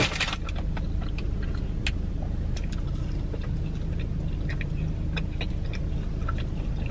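Soft chewing of a pizza puff with faint scattered mouth clicks, over the steady low hum of a car running, heard inside its cabin. A brief loud mouth noise comes right at the start.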